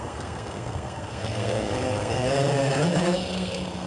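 Homemade quadcopter's four Turnigy 2205 brushless motors spinning 8-inch props with a buzzing whir. The pitch climbs and the sound grows louder as the throttle rises, peaking about three seconds in and then dropping back.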